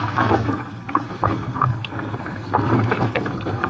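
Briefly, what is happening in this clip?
Water splashing and sloshing around a kayak being paddled through waves, a continuous busy noise full of small slaps, with a couple of sharper knocks along the way.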